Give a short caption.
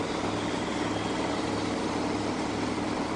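A mobile crane's engine running steadily as it lowers a suspended mini excavator, with a low hum that pulses slowly.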